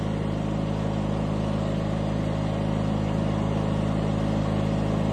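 John Deere 316 garden tractor's Onan 16 hp, 782 cc engine running at a steady speed as the tractor is driven along.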